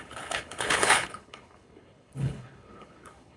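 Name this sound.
snack packet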